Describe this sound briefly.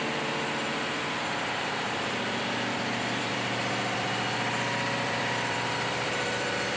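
Loud, steady drone of a ship's marine diesel engine and the port shaft generator it drives, running on load test.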